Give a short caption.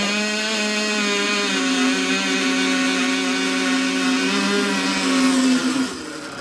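Cox .020 two-stroke glow engine running at full speed with a high-pitched buzz just after starting.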